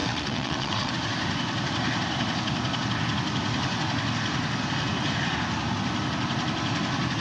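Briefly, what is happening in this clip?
Ambulance helicopter's turbine engines and rotor running while it sits on the ground.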